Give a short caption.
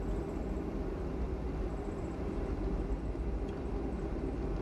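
Cabin noise inside a Boeing 737-300 rolling along the taxiway.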